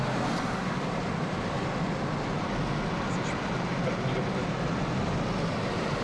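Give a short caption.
Steady road noise inside a moving car.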